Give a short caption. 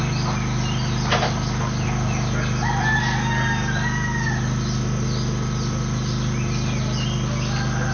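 Domestic chickens clucking with a rooster crowing, over a steady low hum and many quick high chirps.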